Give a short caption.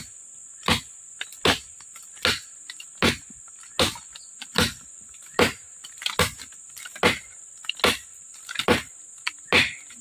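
A short, heavy parang (machete) chopping into the trunk of a woody weed tree.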